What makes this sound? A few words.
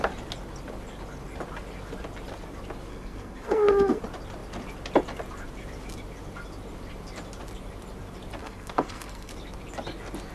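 cat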